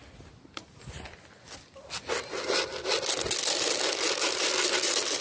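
Chicken feed pouring from a blue plastic scoop onto a wooden pallet: a dense, rattling rush of grain starting about one and a half seconds in, after a little quiet rustling.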